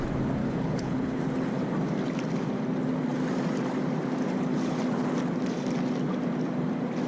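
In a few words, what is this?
engine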